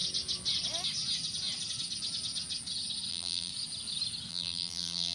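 Eurasian tree sparrows (burung gereja) chirping rapidly and continuously, the calls used to lure the birds in.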